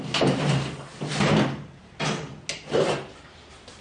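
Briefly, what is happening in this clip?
A homemade peat moss spreader drum, plywood ends wrapped in wire mesh, being lifted, set down and shifted on a wooden workbench.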